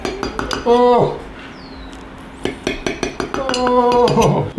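A kitchen knife tapping and clicking against a ceramic baking dish as it cuts down through a wheel of baked soft cheese: a quick run of sharp clicks at the start, and another run about three seconds in.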